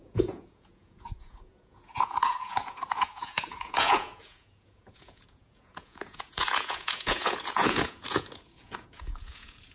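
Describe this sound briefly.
Plastic packets of soft clay crinkling and tearing open in several separate bursts, with quiet gaps between them.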